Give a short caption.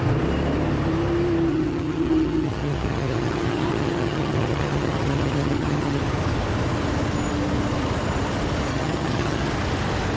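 Steady wind and road noise on the microphone of a moving motor scooter in city traffic, with an engine hum that wavers up and down.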